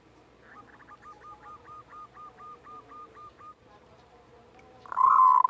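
Zebra dove (perkutut) giving its 'kerot' call, used to rouse other birds into breeding condition: a quick run of short, even notes, about four a second, which stops a little before four seconds in. About a second later comes one much louder, wavering call lasting about a second, the loudest sound.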